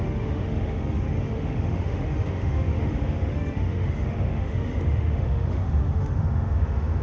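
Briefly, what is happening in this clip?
Steady low rumble of a running truck engine at idle.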